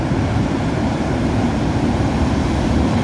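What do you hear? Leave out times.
Ocean surf breaking and churning over rocks.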